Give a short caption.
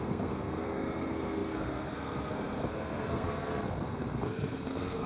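Sportbike engine at racing speed.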